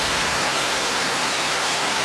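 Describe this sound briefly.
Wind rustling through native bush, palm fronds, tree ferns and bamboo, making a steady, even hiss of leaves.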